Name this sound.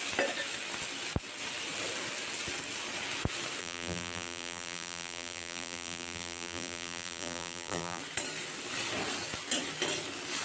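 frying food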